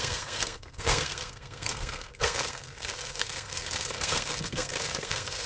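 Plastic zip-lock freezer bag full of instant-coffee sachets crinkling and crackling as it is handled, pressed flat and zipped shut, the sachets rustling against each other inside.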